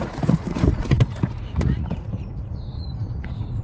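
Handling noise in a small metal boat: a sharp knock, then a run of irregular knocks and clatter over about two seconds, settling quieter. Faint high bird chirps come later.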